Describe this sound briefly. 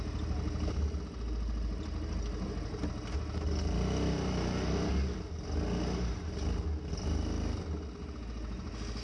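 ATV engine running as the quad is ridden, its revs rising and falling with the throttle.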